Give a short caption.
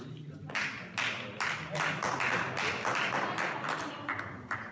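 Table tennis ball clicking back and forth between bats and table in rallies, each hit a sharp, short tock in a reverberant hall.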